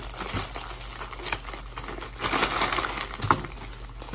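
Plastic snack and candy wrappers crinkling and rustling as they are handled and shaken, with a couple of sharp clicks near the end.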